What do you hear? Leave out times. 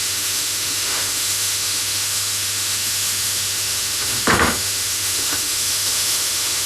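Onions frying in a pot, a steady sizzle. A few knocks on a wooden chopping board cut through it.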